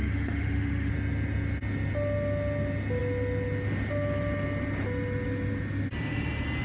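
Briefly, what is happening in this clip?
McDonnell Douglas MD-88's rear-mounted Pratt & Whitney JT8D engines heard from inside the cabin near the tail.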